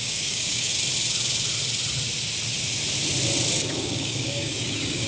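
Summer insect chorus: a steady, high-pitched drone of cicadas, which thins a little about three and a half seconds in.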